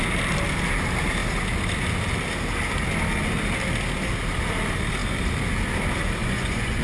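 Steady rush of wind and water from a small aluminium boat running at speed over choppy water, with wind buffeting the microphone.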